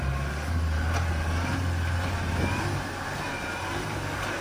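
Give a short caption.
Mahindra Thar's engine revving hard under load in low-range four-wheel drive as the stuck vehicle tries to drive itself out of deep mud.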